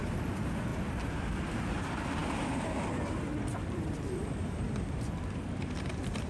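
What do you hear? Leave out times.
City street traffic noise.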